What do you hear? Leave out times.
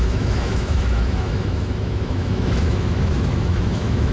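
Steady low rumble of a city bus's engine and running gear, heard from inside while the bus drives.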